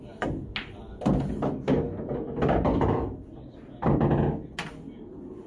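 Pool cue striking the cue ball and billiard balls clacking together and knocking against the table's rails: a string of sharp knocks over about five seconds.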